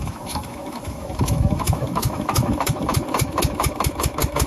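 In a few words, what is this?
water pump engine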